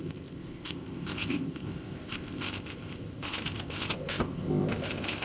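A 4x4 speedcube being turned fast by hand during a timed solve: rapid, irregular plastic clicks and clacks as the layers snap round, some coming in quick runs.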